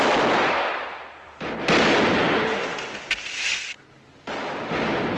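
Revolver gunshots, about three, each dying away in a long echoing tail, with a short sharp crack between the second and third.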